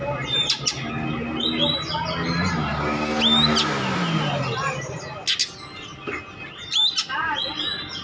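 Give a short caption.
Oriental magpie-robin singing: a varied run of sharp chirps and quick whistled phrases.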